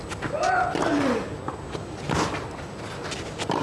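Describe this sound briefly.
Tennis rally.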